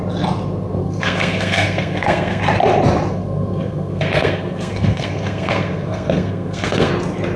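A dog crunching dry kibble from a plate: irregular short crunches and clicks.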